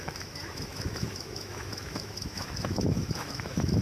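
Insects chirring in a high, steady pulse, about five pulses a second. Under it, footsteps on a stony dirt path and indistinct voices grow louder about three seconds in.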